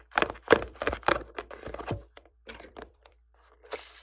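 A clay-filled rubber balloon squeezed and handled with long fingernails: a quick run of sharp clicks and taps, then a brief hiss near the end.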